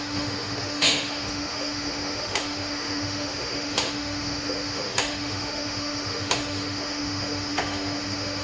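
Knife cutting paneer on a glass plate, the blade clicking sharply against the glass six times at fairly even intervals of about a second and a half, over a steady hum.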